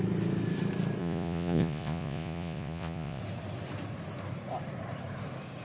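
An engine running steadily with a low hum, which stops abruptly about one and a half seconds in. After it stops there is a faint outdoor background with a few light clicks.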